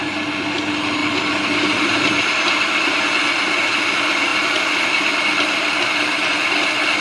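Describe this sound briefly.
Electric stand mixer's motor running steadily, its dough hook kneading atta flour into roti dough.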